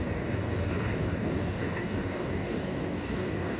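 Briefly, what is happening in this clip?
Amtrak bilevel passenger cars rolling past close by, a steady rumble of wheels on rail, while a freight train of covered hoppers runs on the next track.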